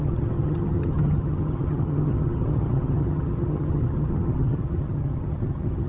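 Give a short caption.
Toyota Camry Hybrid on the move: a steady low rumble of road and tyre noise.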